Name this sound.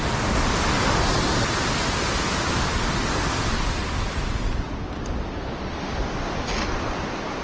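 ocean waves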